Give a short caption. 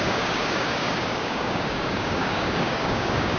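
Surf breaking and washing up a sandy beach, a steady rushing noise that never lets up.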